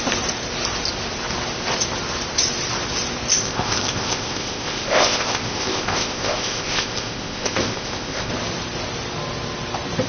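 Scattered light clicks and taps at irregular intervals over a faint steady hiss, thinning out near the end; no keyboard notes are played.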